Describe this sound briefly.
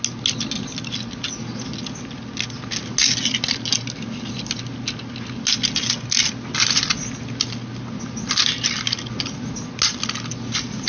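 Scattered clicks and short clatters of plastic Plarail toy train cars being handled and set on the track, over a steady low hum.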